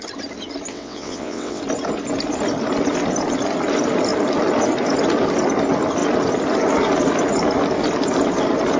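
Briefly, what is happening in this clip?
Homebuilt wooden tank driving on grass, its dual NPC Black Max 3.8 HP electric motors and wooden-slatted tracks making a loud, steady hum.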